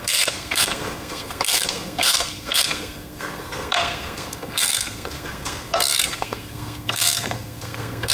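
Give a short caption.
Hand socket ratchet clicking in short repeated strokes, in irregular runs, as the bolts holding a tractor's clutch assembly to the flywheel are run down.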